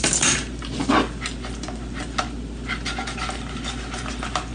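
Metal tongs clack once onto a metal baking tray about half a second in, then faint light clicks and rustling as a frying pan of sauce-coated cauliflower pieces is shaken and tossed.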